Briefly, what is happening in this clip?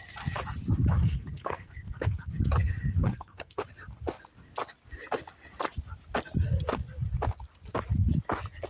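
Footsteps crunching on a dry dirt and gravel trail at a steady walking pace, with patches of low rumble that come and go.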